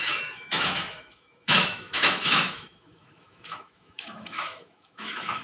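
Rose-ringed parakeet splash-bathing in a shallow steel plate of water, flapping its wings and splashing in several short bursts, the loudest about one and a half seconds in and softer ones near the end.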